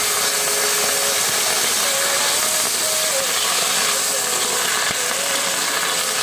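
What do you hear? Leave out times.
Leafy greens sizzling in a hot wok as they are stir-fried, with a metal spatula scraping and tossing them against the pan.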